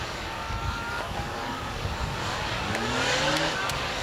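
Police motorcycle engine revving as the bike accelerates, with the pitch rising quickly several times about two and a half seconds in.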